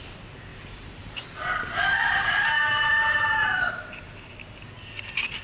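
A rooster crowing once, one long call of about two seconds starting about one and a half seconds in. A few light clicks follow near the end as a wire is fitted to a switch terminal.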